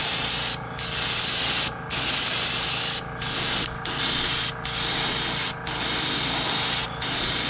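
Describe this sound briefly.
Airbrush spraying opaque white paint at about 25 to 30 PSI.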